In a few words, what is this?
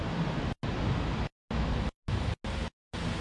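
wind noise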